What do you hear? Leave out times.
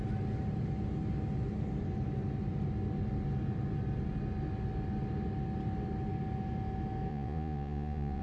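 Jet airliner cabin noise from a Boeing 777-300ER in flight: the steady rush and rumble of the GE90 engines and airflow, with a steady whine over it.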